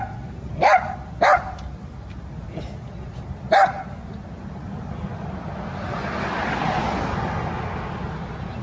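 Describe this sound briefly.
A dog barking.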